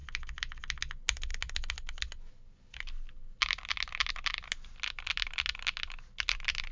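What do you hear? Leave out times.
Typing on a Monsgeek M2 mechanical keyboard fitted with lubed Akko Snow Blue Gray linear switches in a polycarbonate plate, with no PE foam and no case foam.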